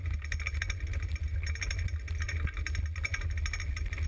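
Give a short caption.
Dryland dog-sled rig rolling fast over a dirt trail: a steady rumble of wind on the rig-mounted camera's microphone, with the rig rattling over the gravel.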